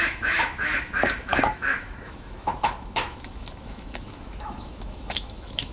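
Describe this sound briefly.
Domestic ducks quacking.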